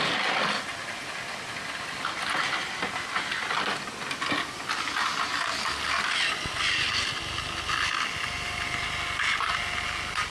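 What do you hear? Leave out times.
Plarail 0 Series Shinkansen toy train running on plastic track.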